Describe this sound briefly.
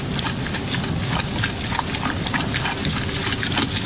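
Field sound of a mare being milked by hand: low breathing and shifting from the horse, with many faint, irregular clicks and scuffs.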